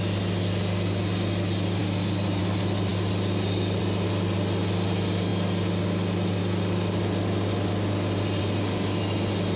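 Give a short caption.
Wood-Mizer band sawmill running steadily under load as its blade cuts through a log: a constant low engine drone with sawing noise over it.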